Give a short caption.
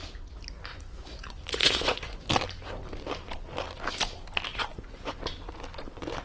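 Close-miked crunching and chewing of crisp deep-fried shrimp-and-pork wontons.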